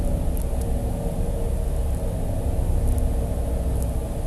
Voverynė, Lithuania, metallic bridge
strong wind. metallic bridge on a little lake. geophone on the bridge and electromagnetic antenna Priezor catching distant lightnings...